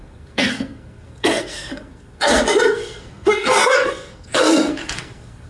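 A woman choking and coughing: five harsh coughs in a row, the later ones longer, stopping a little after four and a half seconds in.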